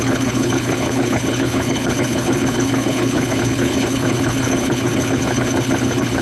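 Metal lathe running at a steady pitch, its motor and gearing humming while the cutter takes a light truing pass on a spinning water-jet-cut metal disc, bringing the not-quite-round part true.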